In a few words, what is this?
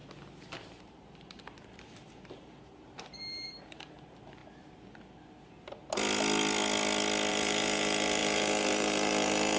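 vacuum sealer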